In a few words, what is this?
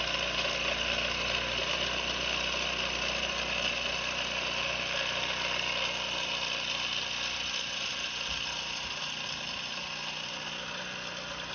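small engine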